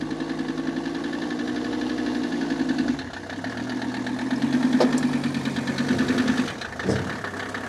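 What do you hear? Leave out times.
A 1981 Mercedes 300TD's OM617 five-cylinder diesel running and being revved up and down in repeated swells as the car drives up a trailer's ramps.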